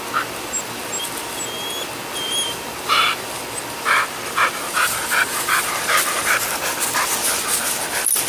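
A dog panting with its mouth open, faint quick breaths at about three a second, with a single sharp click near the end.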